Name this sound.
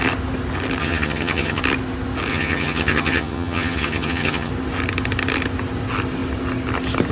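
cornstarch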